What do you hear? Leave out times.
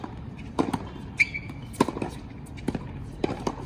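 Tennis rally on a hard court.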